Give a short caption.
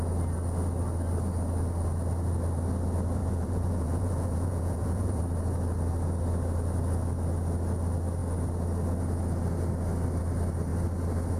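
Tour helicopter in flight, heard from inside the cabin: a loud, steady drone with a deep low hum and a thin high whine on top, unchanging throughout.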